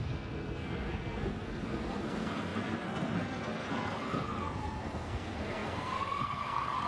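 Steady amusement-park background rumble, with a faint wavering high wail for about a second and a half near the end.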